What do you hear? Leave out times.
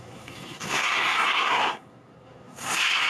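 Aerosol can of gaps-and-cracks expanding foam sealant spraying through its straw nozzle into a silicone mould cavity.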